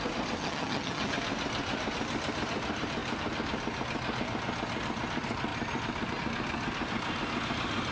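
An engine idling steadily nearby, a constant low running sound with a fast flutter, over general street noise.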